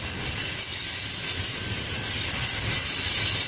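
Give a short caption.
Freight cars' steel wheels squealing on a tight curve as a mixed freight train rolls by, over the low rumble of the wheels on the rail.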